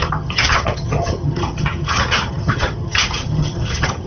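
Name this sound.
paper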